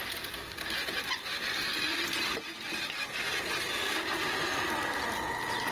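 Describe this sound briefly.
Electric motor and gear drive of a Tamiya King Hauler RC truck approaching, its whine and rolling noise growing steadily louder.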